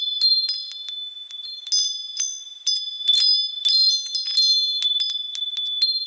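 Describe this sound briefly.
Wind chimes tinkling: several high, clear tones struck again and again, ringing on and overlapping.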